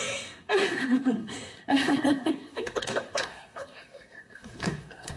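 Laughter in short repeated bursts, with a few sharp knocks in the second half.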